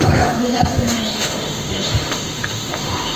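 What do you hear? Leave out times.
Outdoor background.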